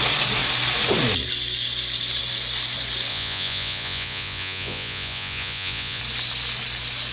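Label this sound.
frying pan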